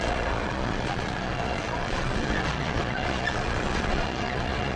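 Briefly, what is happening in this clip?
Freight train of container flat wagons rolling past close by: a steady, loud rumble of wheels on rail with clatter from the passing bogies.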